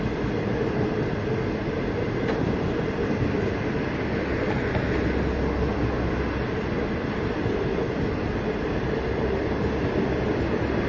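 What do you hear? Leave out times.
Passing train of green China Railway 25G-type passenger coaches: a steady, continuous rolling noise of steel wheels on the rails as the carriages go by at speed.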